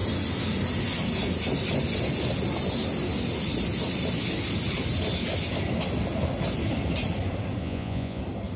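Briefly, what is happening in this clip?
Freight train of sliding-wall boxcars rolling past close by.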